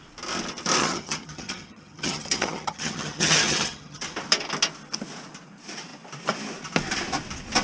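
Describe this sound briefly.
Sheet-metal body of a gas double oven being shoved and slid into the back of a van, scraping and knocking against the floor and door frame in irregular bursts with sharp clicks.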